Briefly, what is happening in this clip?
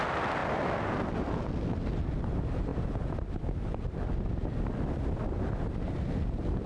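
Wind buffeting the microphone of a camera on a moving bike: a steady low rumbling rush.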